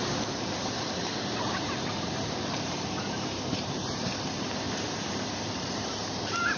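Steady rushing noise at a house fire being fought with hoses, with a brief faint chirp near the end.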